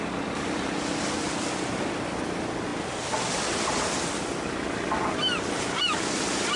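Seaside ambience of surf washing, with gulls giving short, arched cries about twice a second from about four and a half seconds in.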